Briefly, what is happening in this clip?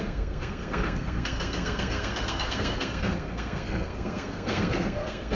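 Hyundai 290 crawler excavator's diesel engine running steadily under load while its bucket works against a brick wall and rubble, with irregular knocks and clatter of masonry and metal.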